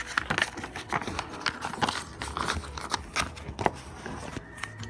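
Paper pad being handled: pages rustling and flipping, with irregular knocks and clicks of handling. A faint low hum comes in near the end.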